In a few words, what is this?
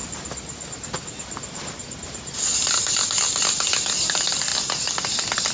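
spray paint can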